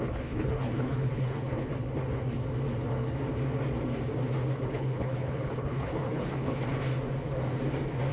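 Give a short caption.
JR East Tokaido Line train running at speed, heard from inside the carriage: a steady low rumble of wheels on rail.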